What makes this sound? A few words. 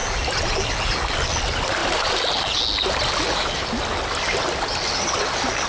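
water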